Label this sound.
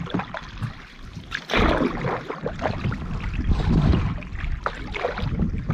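canoe paddling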